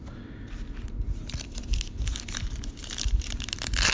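Foil wrapper of a Panini Diamond Kings baseball card pack crinkling in the hands and being torn open. The crackling grows louder toward the end.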